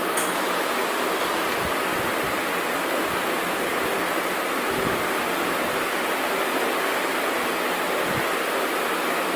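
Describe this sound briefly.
Steady background hiss, with a few faint soft knocks scattered through it.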